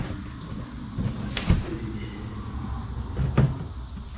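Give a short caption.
A large cardboard box being handled and slid across a wooden tabletop, with scraping and several sharp knocks, as its factory seal strip is pulled off.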